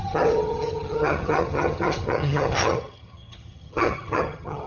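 Dog howling and barking: a held howl, then a quick run of short yelps and barks, and a few more barks near the end.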